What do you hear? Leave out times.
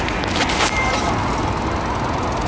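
Steady road-traffic rumble and hiss.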